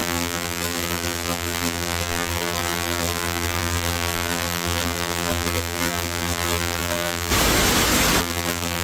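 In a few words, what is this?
rain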